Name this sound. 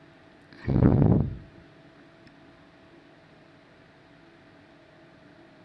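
ladle stirring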